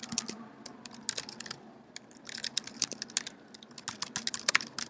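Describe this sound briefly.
Irregular clicking of typing on a computer keyboard as code is entered.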